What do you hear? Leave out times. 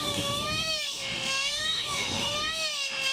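Radio-controlled model airplane's motor whining high overhead.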